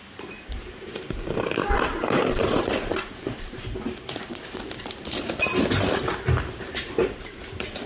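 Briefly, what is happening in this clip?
Craft knife slicing and scraping through clear packing tape on a cardboard box, in several separate bursts.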